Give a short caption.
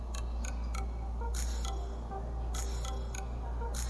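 Scattered small clicks and taps from handling a phone and a network cable, irregularly spaced.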